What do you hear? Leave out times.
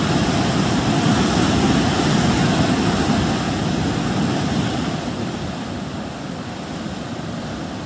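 River rapids: muddy water rushing in white water over a rock slab.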